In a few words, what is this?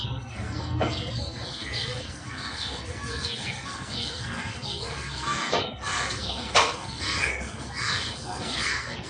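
birds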